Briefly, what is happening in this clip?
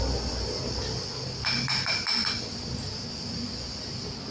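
Metal fork clinking against a ceramic plate and a small glass bowl while eating.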